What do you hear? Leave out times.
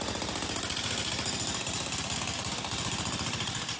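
Bosch Brute electric breaker hammer running.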